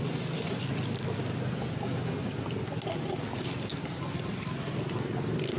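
Long-tailed macaque biting and chewing food held in its hands: a few faint, sharp crunches and clicks scattered through the middle and near the end, over a low steady hum.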